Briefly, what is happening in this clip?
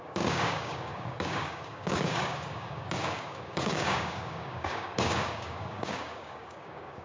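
Pirotecnica Cavour daytime fireworks.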